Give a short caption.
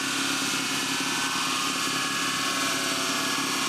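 Racing MG Midget's four-cylinder engine running loud on a rolling-road dynamometer, held at a steady, unchanging pitch.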